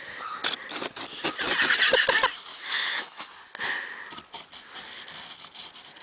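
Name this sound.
sled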